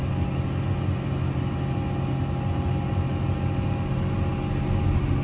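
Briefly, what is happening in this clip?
Excavator's diesel engine running steadily, heard from inside the cab, with a low rumble.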